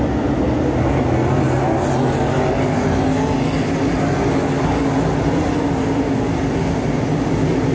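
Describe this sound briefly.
Dirt super late model race cars running at speed around the track, a pack of several loud V8 engines together.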